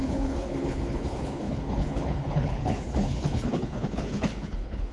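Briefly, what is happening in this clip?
Tobu 8000 series electric train pulling out of the station, its motors humming as it gathers speed past the platform.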